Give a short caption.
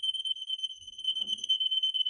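Domestic singing canary: a few quick runs of repeated notes that step up and down in pitch.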